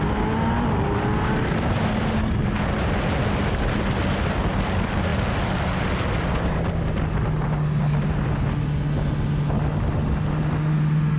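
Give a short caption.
Sport motorcycle engine heard from on board with wind rushing past.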